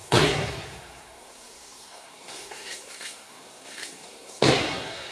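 Two aikido breakfalls: a thrown partner's body lands on the mat with a loud slap and thud, once about a third of a second in and again near the end, each echoing briefly.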